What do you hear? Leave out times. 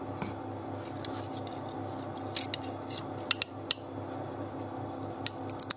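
Irregular small plastic clicks and snaps as bits of brim and stringing are picked off a freshly 3D-printed plastic case by hand.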